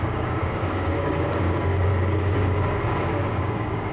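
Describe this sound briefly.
Cabin noise inside a moving Renault RVI PR 100.2 city bus.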